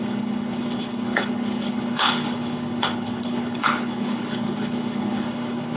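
A few sharp clicks and taps, the loudest about two seconds in, as hands wearing bangles work dough in a glass bowl of flour, over a steady low hum.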